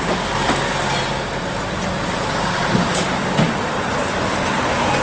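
Street traffic noise with a vehicle engine running steadily nearby, plus a couple of faint clicks about two and a half seconds in.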